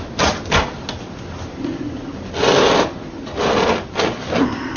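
Rotary pizza cutter rolling through a baked pizza and scraping the wooden cutting board: three quick strokes at the start, a short pause, a longer scrape around the middle, then a few lighter strokes.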